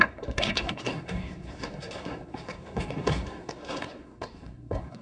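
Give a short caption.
Irregular clatter of stones and hollow concrete blocks knocking and scraping as a block wall is built.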